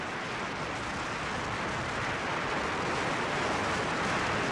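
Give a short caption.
Wind rushing over the microphone of a camera mounted on a moving motorcycle, a steady noise with no engine note standing out.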